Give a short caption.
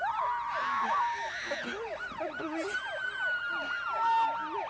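Several sirens wailing and yelping over one another, their pitch sweeping up and down without pause, mixed with a man's anguished screams.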